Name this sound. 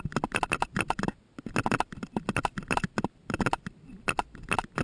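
clicking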